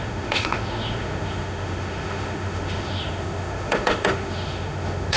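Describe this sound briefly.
Metal spoon stirring in a stainless steel cooking pot, clinking sharply against the pot.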